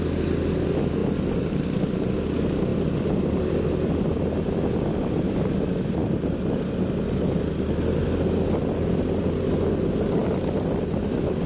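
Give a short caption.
Motorcycle engine running steadily under way, its note rising and falling a little with speed, with some wind noise over it.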